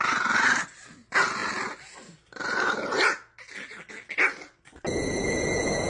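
A Chihuahua growling in several rough bursts about a second apart while mouthing a person's hand in play. About five seconds in, a steady hissing noise with a thin high tone takes over.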